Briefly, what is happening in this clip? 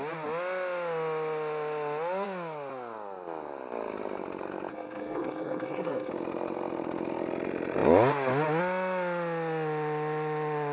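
Partner 540 two-stroke chainsaw cutting through birch logs at high revs, its engine note dipping and recovering several times as the chain works through the wood.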